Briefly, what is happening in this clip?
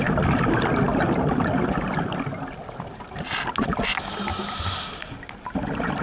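A scuba diver's regulator breathing underwater.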